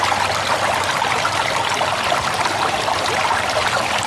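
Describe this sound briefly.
Flowing water: a soft, steady rush with fine trickling splashes and no deep rumble.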